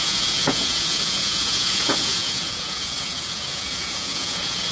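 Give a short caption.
Sawmill machinery running: a steady, high-pitched hiss with a few faint scattered clicks.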